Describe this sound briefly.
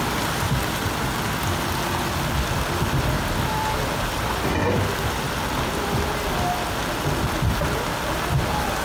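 Vegetables sizzling as they stir-fry in a hot pan.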